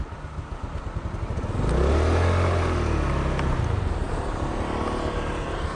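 Motor scooter engine pulling away about two seconds in, its pitch rising and then easing off, then running steadily at riding speed.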